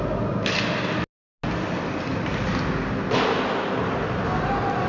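Ice hockey game in a rink: steady arena noise of skating play, with a short sharp scrape just under half a second in and a louder one about three seconds in. The sound drops out completely for a moment about a second in.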